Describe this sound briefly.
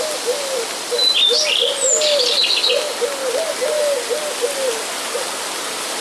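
Birdsong.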